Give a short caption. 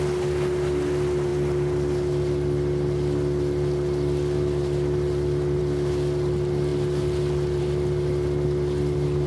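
Motor boat engine running steadily at cruising speed, one constant droning pitch that does not change, with water rushing along the hull.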